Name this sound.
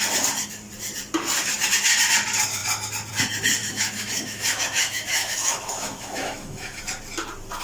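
scraping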